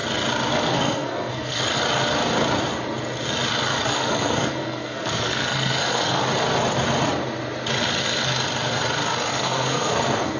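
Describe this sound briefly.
Wood lathe running with a steady motor hum while a hand-held turning tool cuts into a spinning wooden bowl blank.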